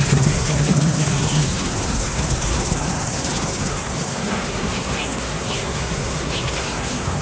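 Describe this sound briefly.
Insects trilling in a steady, high-pitched chorus, with scattered short bird chirps and a low steady rumble underneath.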